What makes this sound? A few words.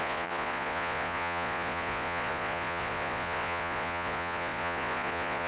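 crowd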